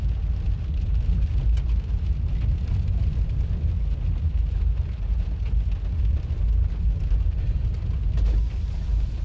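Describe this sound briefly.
Car driving slowly on a wet dirt road, heard from inside the cabin: a steady low rumble of tyres on the road.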